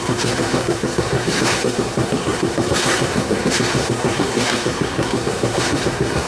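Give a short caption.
Rice-flour dumplings dropped one by one into boiling water in a steel pan.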